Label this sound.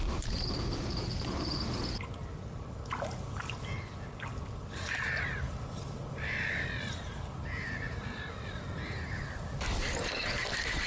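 bird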